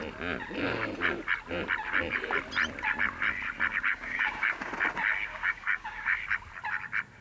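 Waterbirds calling: many short, honking calls in quick succession, thinning out near the end.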